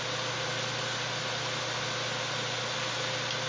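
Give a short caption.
TIG welding arc burning steadily: an even hiss over a low electrical hum.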